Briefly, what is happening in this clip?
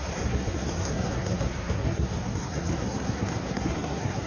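OO gauge model train running fast on its track, heard as a dense rattling rumble of wheels on rail picked up by a camera riding on the front of the train.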